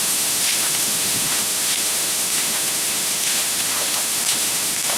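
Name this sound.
water splashing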